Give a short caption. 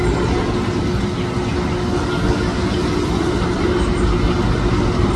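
Steady low mechanical rumble with a constant hum, like traffic or a machine running.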